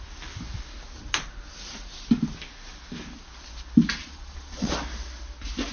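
Footsteps on the floor of an empty city bus, short dull thuds about once a second, over a faint steady low hum.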